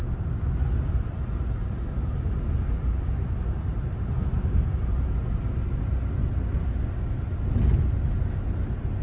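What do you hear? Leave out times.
Ford F-150 pickup driving on the highway towing a large trailer: a steady low rumble of engine and road noise.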